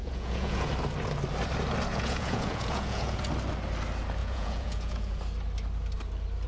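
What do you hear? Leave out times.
Four-wheel-drive vehicle's engine running steadily at low speed.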